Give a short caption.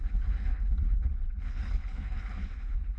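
Gusty wind buffeting the microphone of a camera on a moving velomobile: a loud, constantly fluctuating low rumble, with the rolling velomobile's road noise beneath.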